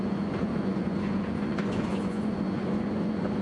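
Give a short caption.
Volvo B10BLE bus running on the move, heard from inside: steady engine and road noise with a thin, constant high-pitched whine over it, the bus's unexplained strange noise.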